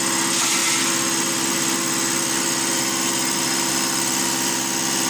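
Diesel fuel injection pump test bench running steadily, driving an electric rotary fuel injection pump, with a steady machine hum and a brief hiss about half a second in.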